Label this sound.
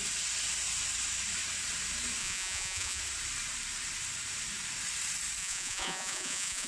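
frying food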